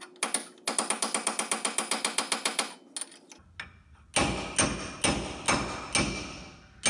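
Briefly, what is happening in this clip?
Hammer striking a brass drift to drive a new knuckle bearing race into a Toyota solid front axle steering knuckle, metal ringing on each strike.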